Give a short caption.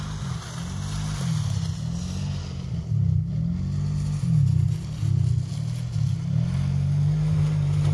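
Off-road competition vehicle's engine revving, its pitch rising and falling over and over as it drives along a muddy track.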